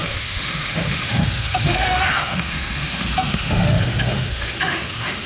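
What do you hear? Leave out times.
Hot butter, rosemary and garlic sizzling in a cast-iron skillet as seared venison is basted, with a metal spoon scraping and clinking against the pan in scattered strokes.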